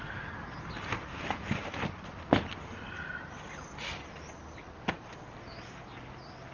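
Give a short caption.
Homemade lead ingots being set down one at a time on a cardboard sheet.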